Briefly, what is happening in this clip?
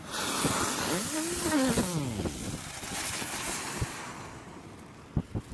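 Small consumer fireworks burning.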